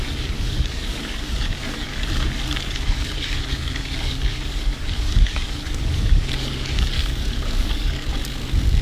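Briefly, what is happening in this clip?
Mountain bike ridden along a dirt cross-country trail: continuous crackling tyre noise over the ground, scattered clicks and rattles from the bike, and a low rumble.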